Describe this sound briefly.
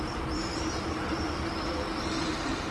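Steady wind and rolling noise from a moving bicycle.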